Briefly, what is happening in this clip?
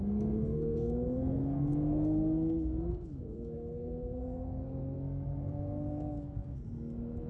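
Manual Toyota GR Supra's turbocharged 3.0-litre inline-six heard from inside the cabin under hard acceleration: the engine note climbs through the gears.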